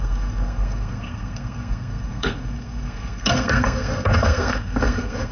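Beaten egg cooking quietly in butter in a nonstick pan, with one click about two and a half seconds in. From about three and a half seconds in comes a run of sharp clicks and scrapes as the setting egg is stirred in the pan.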